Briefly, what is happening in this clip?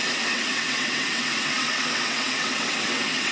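Horizontal band sawmill running, its blade sawing lengthwise through a large log: a steady, unchanging machine noise with a few held tones over an even hiss.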